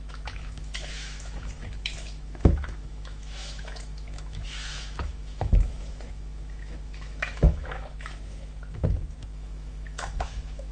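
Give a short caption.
Soft slime being squished and worked by hand.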